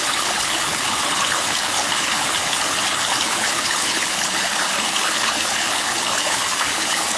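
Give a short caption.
Backyard pond water running and trickling steadily, with faint scattered drips and splashes.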